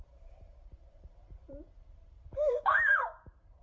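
A person gives one short, high-pitched cry a little over two and a half seconds in, rising sharply in pitch and then falling. Under it is a low rumble with small clicks from the phone being handled.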